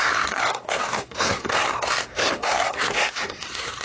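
Scissors cutting a traced shape out of folded paper, a string of irregular short snips and rasps.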